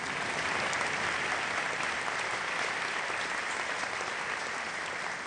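Audience applauding steadily, a dense patter of many hands clapping that fades in at the start.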